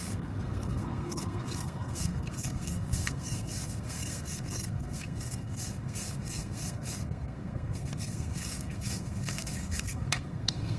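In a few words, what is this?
rubbing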